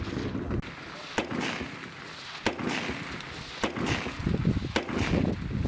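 M4 carbine fired in single shots: four sharp cracks about a second apart, each trailed by a short echo.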